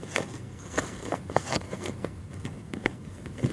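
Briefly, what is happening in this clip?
Leaves rustling and crackling as a hand handles and pushes through a plant's broad leaves.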